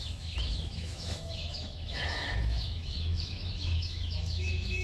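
Small birds chirping over and over in quick short notes, over a steady low rumble.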